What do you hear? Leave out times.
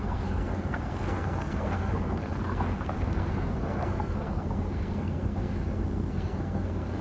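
Steady low hum of a boat engine over a faint, even rushing background.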